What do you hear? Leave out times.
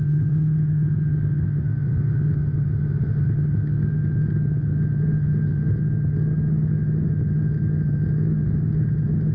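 A racing hydroplane's engine running hard, heard from on board the boat.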